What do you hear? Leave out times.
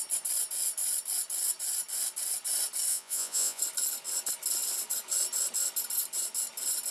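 Hand-held turning tool scraping a large ebony root blank spinning on a big wood lathe.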